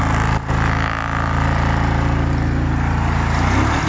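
Small motorcycle engine running steadily at close range.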